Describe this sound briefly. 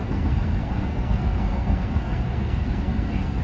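Osaka Metro Chuo Line subway train running through a tunnel, heard from inside the front car: a steady low rumble of wheels on rail.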